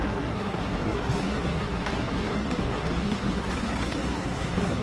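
Steady background noise of a large airport terminal hall: an even low hum with no single clear source.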